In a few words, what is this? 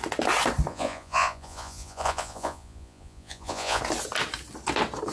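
paper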